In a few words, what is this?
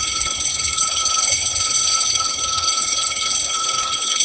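level crossing bell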